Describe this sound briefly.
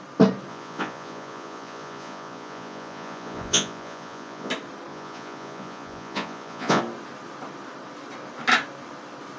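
Metal gullak (sheet-metal coin bank) being pried and bent open with a hand tool.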